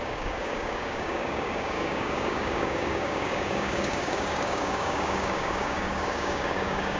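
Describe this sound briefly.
Combine harvesters and a tractor running steadily at work.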